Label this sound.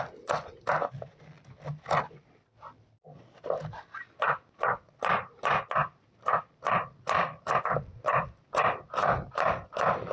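knife chopping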